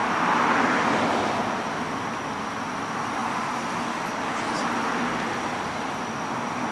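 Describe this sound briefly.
City street traffic: cars passing one after another on the avenue, their tyre and engine noise swelling and fading.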